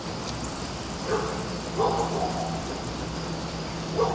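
Dog barking a few times: short barks about a second in, at two seconds and again near the end.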